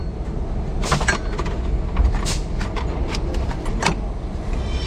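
Hands working parts around a Kia Bongo's cooling fan and radiator: a string of scattered clicks and knocks over a steady low rumble.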